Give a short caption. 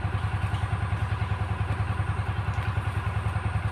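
A small engine running steadily at constant speed, a low even hum whose pitch does not change.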